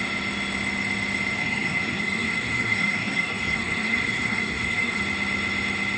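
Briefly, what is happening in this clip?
Steady machinery hum with a constant high whine, unchanging throughout.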